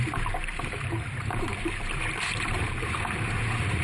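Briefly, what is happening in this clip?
Surfski being paddled downwind through rough sea: a steady rush of water and wind, broken by frequent sharp splashes of paddle strokes and spray close by.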